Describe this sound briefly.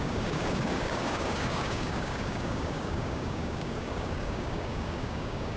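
Wind and lapping seawater at a harbour breakwater.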